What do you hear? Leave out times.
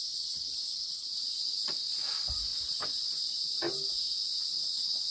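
Steady high-pitched chorus of insects, likely crickets.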